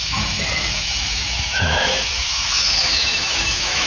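Steady, faint hiss of background noise, with one short sound about two seconds in.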